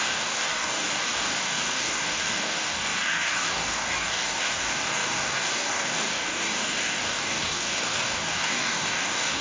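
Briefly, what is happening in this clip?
Eurocopter EC135 rescue helicopter's twin turbine engines and rotor running steadily as it hovers and sets down on its landing pad. After touchdown the low rotor rumble thins out, leaving the steady turbine whine with the rotor still turning.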